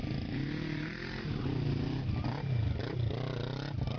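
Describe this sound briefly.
Motorcycle engines running and being revved, the pitch rising and falling several times as the bikes pull away on a dirt track.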